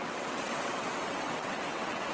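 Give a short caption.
Scania fire truck's diesel engine running close by as it pulls slowly away, heard as a loud, steady, even noise.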